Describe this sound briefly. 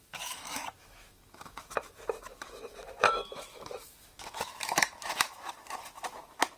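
Unpacking and handling a Marvis toothpaste dispenser: rustling and scraping of its cardboard box, and clinks and knocks of the white ceramic holder and its small metal key on a wooden table. The sounds come in bursts.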